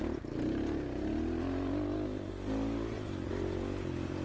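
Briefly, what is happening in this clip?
GPX Moto FSE 250 dirt bike's 250cc single-cylinder four-stroke engine running under load, revs rising and falling as the throttle is worked.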